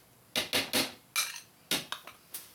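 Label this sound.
food processor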